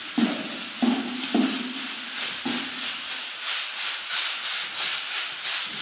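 Rhythmic scraping of plastering work, a hand tool rubbing back and forth over a plastered wall at about three strokes a second. A few heavier knocks come in the first two or three seconds.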